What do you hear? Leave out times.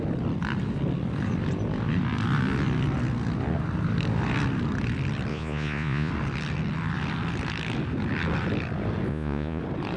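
Several motocross dirt bike engines revving hard and shifting as they race around the track, their pitch repeatedly rising and falling.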